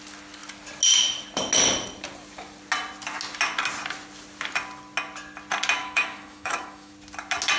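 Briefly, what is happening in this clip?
Ratchet wrench clicking in short runs, with metal tool clatter, as the spark plug is loosened and unscrewed from a Lifan 250–300 cc ATV engine.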